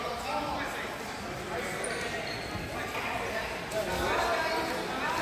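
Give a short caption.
Referee's whistle blown in short blasts.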